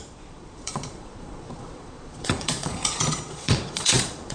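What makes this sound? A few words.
cooling rack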